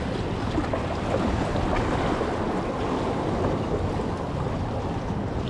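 Steady rush of ocean surf and wind, with a few faint clicks.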